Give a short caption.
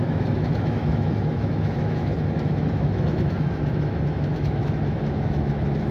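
Scania DC9 diesel engine and driveline of a Scania CL94UB city bus running under way, heard from inside the passenger cabin as a steady drone.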